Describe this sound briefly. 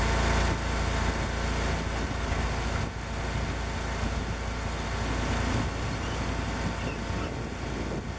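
Cord King M1820 firewood processor running steadily, its engine driving the hydraulics as the ram pushes logs through the splitting wedge. The level rises and falls.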